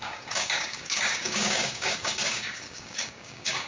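Packaging being handled: a paperboard product box and plastic wrapping rustling and scraping in a quick run of short crinkling noises with a few sharp clicks, busiest from about a second in to two and a half seconds.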